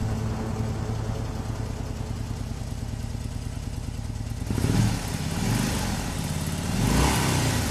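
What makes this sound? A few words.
motorcycle engine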